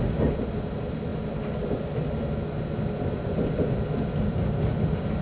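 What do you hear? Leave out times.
Kiha 283 diesel multiple unit running under power, a steady diesel engine drone with wheel and rail noise.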